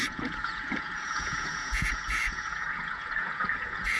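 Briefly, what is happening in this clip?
Scuba diver breathing through a regulator underwater.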